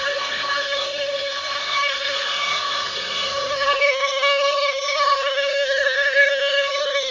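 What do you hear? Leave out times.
Civil defence air-raid siren sounding a single pitched tone.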